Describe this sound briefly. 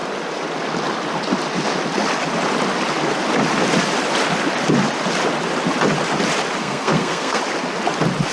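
Shallow river water rushing over riffles and splashing against a canoe's hull as it runs downstream, with many small sharp splashes.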